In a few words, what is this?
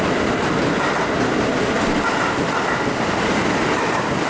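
subway train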